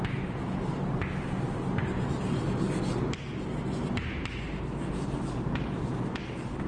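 Chalk writing on a chalkboard: a series of short scratchy strokes and taps, about one every half second to a second, over a steady background hiss.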